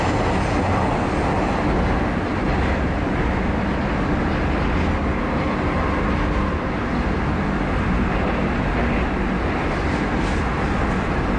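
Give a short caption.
An 81-740 Rusich metro train running through a tunnel, heard from inside the car: a loud, steady rumble of wheels on rail.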